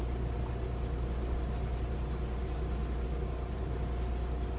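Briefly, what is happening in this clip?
A large engine running steadily: an even, deep rumble with a constant hum above it.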